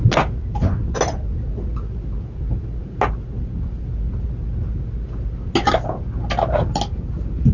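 Scattered light clicks and clinks of tableware, about ten, unevenly spaced and bunched near the end: a metal spoon scooping jam from a glass jar and tapping against a small ceramic dish.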